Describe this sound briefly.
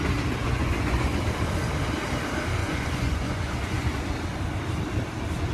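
Container wagons of a long freight train rushing past close by: a steady heavy rumble and hiss of steel wheels on the rails, with some wheel clatter.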